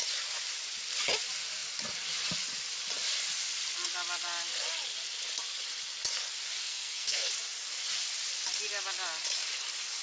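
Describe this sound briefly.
Beef curry frying in a large metal karahi: a steady sizzle, broken by sharp irregular knocks and scrapes of a metal spatula against the pot as the meat and spice pastes are stirred.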